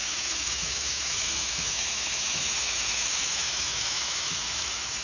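Chicken malai boti skewers sizzling steadily in a hot nonstick pan over high heat.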